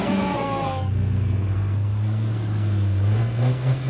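Toyota LandCruiser 80 Series engine working under load as the 4WD crawls out of a deep rut. The engine note drops in the first second, holds a low steady pull, then rises toward the end.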